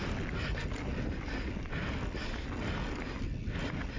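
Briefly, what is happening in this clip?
Mountain bike ridden fast down a dirt trail: steady wind rush on the camera microphone.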